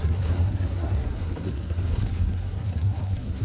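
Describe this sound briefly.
Car running on the road, heard from inside the cabin: a steady low rumble from engine and tyres, with a haze of rain noise over it.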